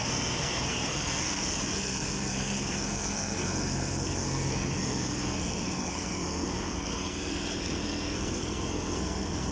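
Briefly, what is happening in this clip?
Massey Ferguson 240 tractor's three-cylinder diesel engine running steadily under load, driving a wheat thresher through its PTO shaft, with a steady high hiss over the engine's drone.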